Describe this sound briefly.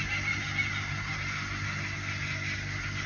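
Steady night-time background: a constant low hum with a thin, even high-pitched tone over it, unchanging throughout.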